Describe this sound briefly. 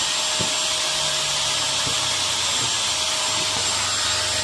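Electric angle grinder with a cutting disc running as a steady high whine while cutting steel bar.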